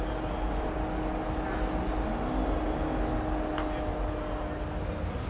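Busy city street ambience: a steady low hum of traffic with the murmur of passers-by's voices, and a held engine-like tone that stops about five seconds in.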